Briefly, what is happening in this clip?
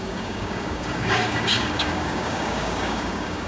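Diesel engine and hydraulics of a Liebherr 954C high-reach demolition excavator running steadily. A brief high squeal.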